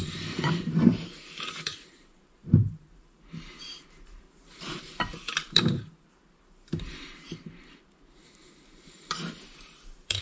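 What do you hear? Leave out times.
Metal spoon scooping granulated sugar out of a jar and tipping it onto a plate on a kitchen scale: clinks, scrapes and clicks of spoon and jar, in several short bursts with pauses between.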